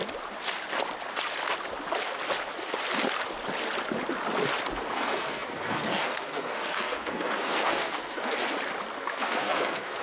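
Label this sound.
stream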